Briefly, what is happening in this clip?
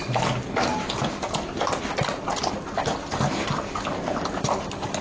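Doberman puppy eating from a hand-held stainless steel bowl: irregular smacks and clicks of chewing and licking, with its mouth knocking against the metal bowl.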